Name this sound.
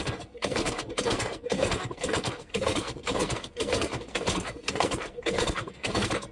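moped engine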